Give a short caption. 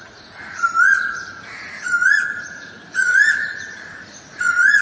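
Asian koel calling.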